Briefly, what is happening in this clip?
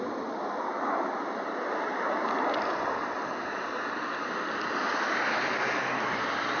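Distant jet noise from a formation of CT-114 Tutor jets.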